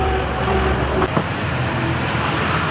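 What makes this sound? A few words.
vehicle engine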